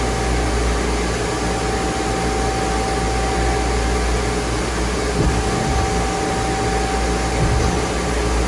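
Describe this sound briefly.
Doosan Lynx 2100LB CNC lathe running with its spindle and empty 3-jaw hydraulic chuck spinning: a steady machine hum with a constant whine.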